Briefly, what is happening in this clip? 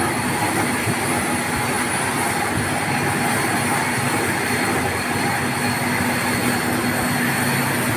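Metal lathe running.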